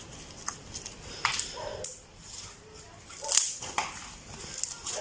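Fluffy homemade slime being stretched, folded and squeezed by hand, giving soft sticky crackles and clicks as it pulls apart, with a few louder pops about one and three seconds in.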